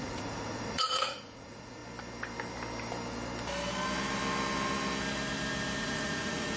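Nespresso pod espresso machine brewing a double espresso. A sharp clack comes about half a second in, then the machine's motor starts about three seconds in and runs with a steady hum while the coffee pours.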